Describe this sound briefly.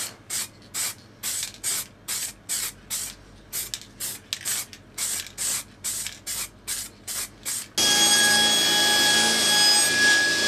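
Aerosol spray-paint can being shaken.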